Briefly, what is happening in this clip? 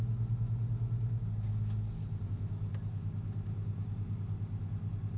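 Engine running with a steady deep hum.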